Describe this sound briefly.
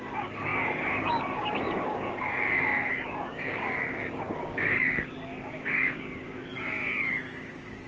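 A flock of birds calling.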